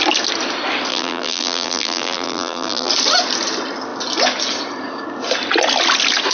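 Water splashing and dripping as a plastic scoop is dipped into a bucket of water and poured over a wet puppy during its bath, with small splashes coming thick and fast near the end.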